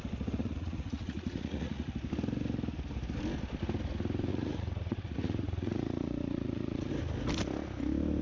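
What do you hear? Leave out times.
Dirt bike engine running under way on a rough trail, its pitch rising and falling over and over as the throttle is opened and rolled off.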